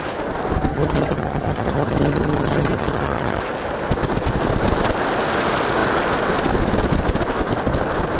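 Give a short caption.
Airflow rushing and buffeting over the camera microphone of a paraglider in flight, a dense, gusting wind noise.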